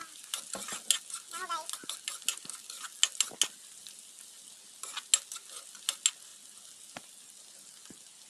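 Sliced onions sizzling in hot oil in a wok, with a spatula scraping and clacking against the pan as they are stirred. The clacks are frequent at first and thin out over the last few seconds, leaving the steady sizzle.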